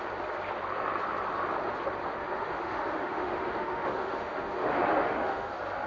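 Steady street and traffic noise around a stopped city bus, heard on a 1950s film soundtrack, swelling louder about four and a half seconds in.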